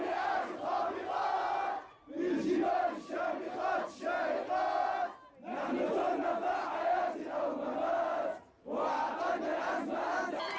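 Large crowd of young men chanting a protest slogan in unison, shouted in repeated phrases of about three seconds with a brief break between each.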